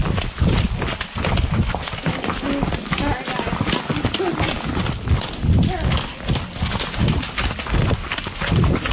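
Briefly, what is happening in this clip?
Hoofbeats of a ridden horse on a dirt trail, a continuous run of low thuds with sharper clicks.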